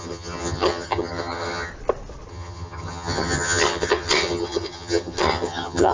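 Metallic clicks and clunks from a 1.6 t tirefort hand winch as its levers are pushed and the release handle is pulled hard to open the jaws that grip the steel cable: about six sharp knocks spread out, the loudest in the second half.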